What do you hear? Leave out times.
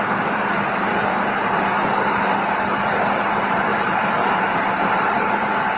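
Steam-driven Tesla (bladeless disc) turbine running on live steam from the boiler.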